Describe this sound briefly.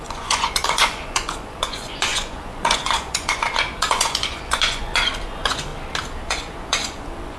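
Metal spoon clinking and scraping against steel utensils in quick, irregular taps while beetroot paste is scooped out.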